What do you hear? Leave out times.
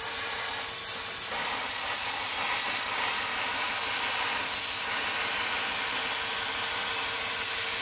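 Stahlwerk plasma cutter cutting through thin steel sheet: a steady, loud hiss of the arc and air jet with a steady hum underneath.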